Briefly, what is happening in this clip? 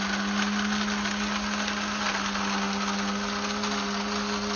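Novital Davide 4V electric grain mill starting up.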